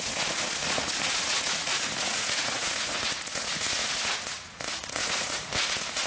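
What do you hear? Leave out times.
Several small category 1 crackling fireworks going off together on the pavement.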